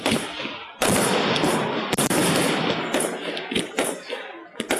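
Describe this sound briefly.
Aerial fireworks shells bursting in a dense, rapid barrage of bangs and crackles.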